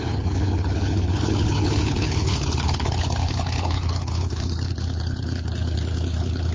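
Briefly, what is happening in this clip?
Loud car engine running and being revved unevenly, with many short sharp cracks through the first two-thirds.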